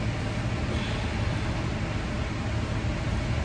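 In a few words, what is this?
drone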